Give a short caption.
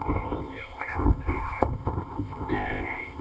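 Dragon boat crew paddling at race pace, about 70 strokes a minute.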